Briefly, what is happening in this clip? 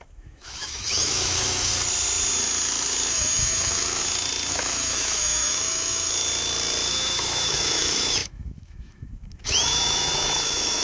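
Cordless drill driving a metal-cutting attachment through a ribbed metal roofing panel: a steady high whine.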